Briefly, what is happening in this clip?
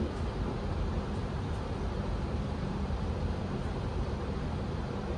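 Electric passenger train heard from inside the carriage while running: a steady low rumble of wheels on rail, with a few short knocks and rattles.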